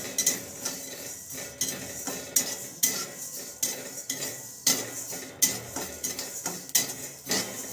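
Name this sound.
spatula in pan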